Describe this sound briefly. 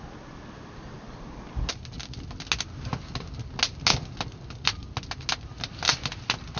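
Open wood campfire crackling.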